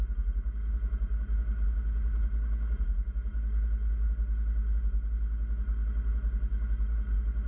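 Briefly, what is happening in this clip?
Open side-by-side UTV driving at a steady pace: engine drone under heavy wind rumble on the microphone.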